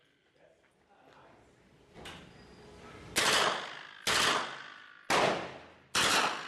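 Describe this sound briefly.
HK MP5 9mm submachine gun firing short three-round bursts on its burst setting, with about nine bursts in all.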